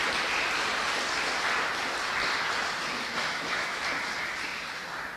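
Audience applauding steadily, the clapping fading away over the last second or two.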